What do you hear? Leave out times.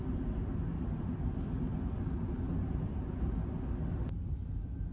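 Steady low road and engine rumble inside a moving car.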